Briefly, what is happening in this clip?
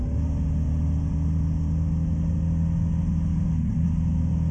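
Motorcycle engine running steadily under way, with wind noise on the microphone.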